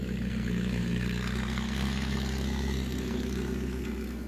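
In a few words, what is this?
car exhaust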